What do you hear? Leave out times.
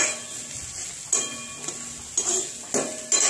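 A metal spoon stirring and scraping onion, cumin and ginger-garlic paste frying in a little oil in a metal kadai: a fast run of clicks against the pan over a light sizzle.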